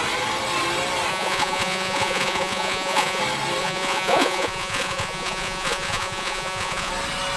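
Cordless drill running with a corn cob on its chuck pressed against a man's teeth: a steady whine over a hiss. About four seconds in, the pitch dips and comes back as the drill briefly slows under the load, and it cuts off just before the end.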